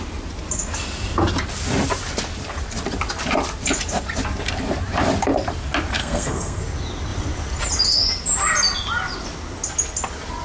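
Small birds chirping now and then over scattered short crunches and knocks, the sound of an animal munching halved fruit from a plastic bucket.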